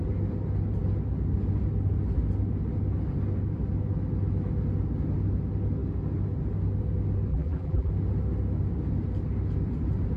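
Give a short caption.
Inside a city bus cruising on a highway: steady engine rumble and road noise.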